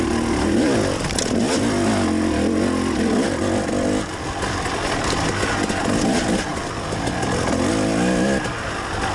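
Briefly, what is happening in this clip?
KTM 300 XC two-stroke dirt bike engine running under load, its pitch rising and falling again and again as the throttle is opened and rolled off, with a few short dips where the throttle is chopped.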